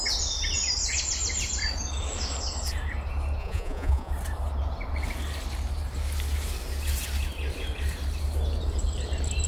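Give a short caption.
Several forest songbirds singing.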